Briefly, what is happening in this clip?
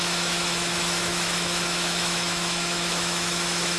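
Skywalker X5 flying wing's electric motor and pusher propeller running steadily in flight, heard close up from the plane itself, over a constant rush of air noise.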